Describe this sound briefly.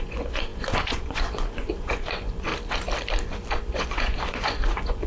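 Close-miked biting and chewing of a grilled kielbasa sausage, with many crisp snapping clicks from the casing and wet mouth sounds.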